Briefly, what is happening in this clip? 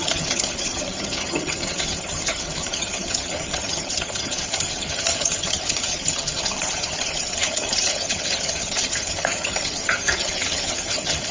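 Chicken cutlet patties frying in hot oil in a pot.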